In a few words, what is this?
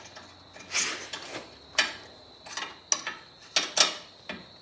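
hand tools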